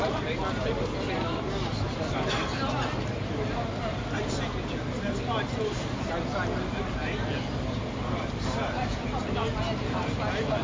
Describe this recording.
I recorded this standing sbout half way along Strutton Ground.